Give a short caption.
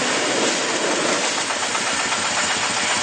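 Concrete block plant machinery running: a loud, steady industrial din from the mixer, feed hopper and conveyors.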